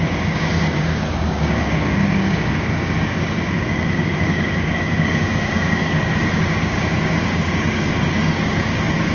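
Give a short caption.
A heavy vehicle engine running steadily with a low rumble and a few scattered knocks.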